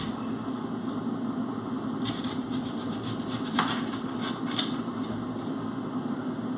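A few short knife clicks and scrapes as a vegetable is peeled and cut by hand over a kitchen sink, over a steady low background hum.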